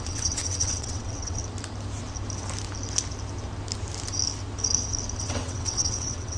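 Fabric of a Lamaze Freddie the Firefly plush toy crinkling and rustling as a baby's hands grab and tug at its wings, in short high hissy patches with scattered small clicks.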